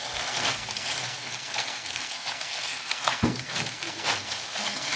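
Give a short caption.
Broccoli and meat sizzling steadily in a hot wok, with a wooden spatula scraping and knocking against the pan now and then.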